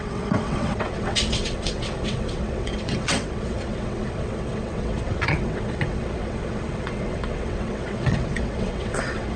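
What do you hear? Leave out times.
Kitchen handling sounds: scattered clinks and taps over a low steady hum.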